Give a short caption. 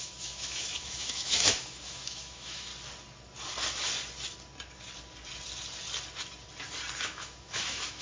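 Plastic cling wrap rustling and crinkling in irregular bursts as it is pulled off the roll, torn and stretched over a metal sheet pan.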